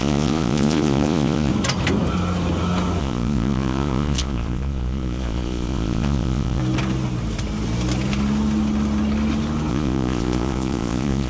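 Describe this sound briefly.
Off-road 4x4's engine working up a rutted dirt trail, its pitch rising and falling several times as the throttle is pressed and eased. A few sharp knocks are mixed in.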